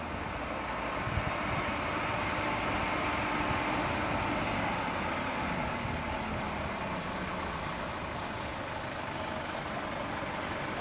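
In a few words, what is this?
truck engine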